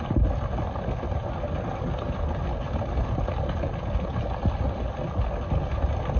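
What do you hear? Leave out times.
Steady splashing of a waterfall's stream pouring into a pond, with a Syrian brown bear moving in the water.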